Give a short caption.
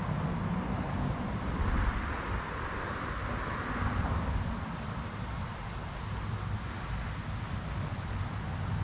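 Insects calling in one steady high-pitched drone over a low background rumble.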